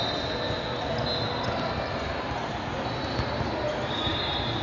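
Basketball game in a gym: a ball bouncing on the court over a steady hubbub of voices in the hall.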